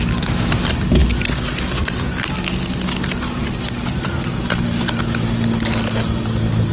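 Fresh banana leaves crinkling and rustling in the hands as a leaf parcel is folded and tied with a thin bamboo strip: scattered soft crackles and clicks over a faint low hum.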